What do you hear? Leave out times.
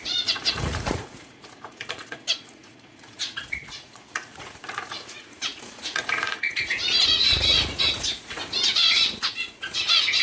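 Zebra finches bathing in a small pet water fountain: wings fluttering and splashing in the water, with a few dull thumps.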